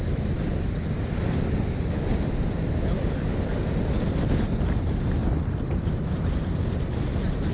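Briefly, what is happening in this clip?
Steady wind buffeting on an outside microphone, with the low rumble of a Mini Cooper S Roadster driving at city speed.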